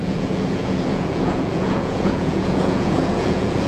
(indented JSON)
{
  "title": "Saint-Denis-lès-Martel, France - cars on woden bridge",
  "date": "2015-07-23 16:48:00",
  "description": "cars passing over the wooden bridge, children playing in the nearby river",
  "latitude": "44.93",
  "longitude": "1.67",
  "altitude": "114",
  "timezone": "GMT+1"
}